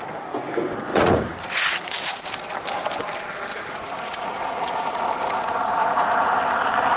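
Steel snow-chain links clinking and jangling as a tangled tire chain is held up and shaken out by hand, with one loud thump about a second in. A car approaches on the road, its noise growing steadily louder toward the end.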